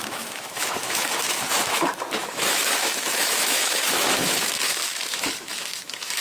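Cellophane gift wrap crinkling and rustling as a wrapped mug is handled and pulled out of a jute tote bag, loudest around the middle.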